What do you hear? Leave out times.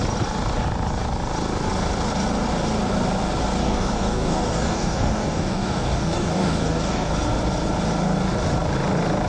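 Eurocopter EC135 P2+ twin-turbine helicopter taking off and climbing away: loud, steady rotor and turbine noise.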